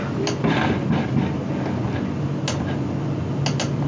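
A few faint, sharp computer mouse clicks, about five, spaced unevenly, with the last two close together near the end.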